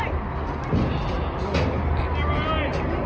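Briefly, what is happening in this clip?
Voices of spectators and players at a soccer match, overlapping talk and calls with no clear words, over a low steady hum.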